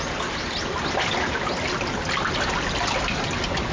Imowzod, Ponso no Tao - Sound tide
Hiding in the rock cave, Sound of the tide
Zoom H2n MS +XY
Lanyu Township, Taitung County, Taiwan, 29 October 2014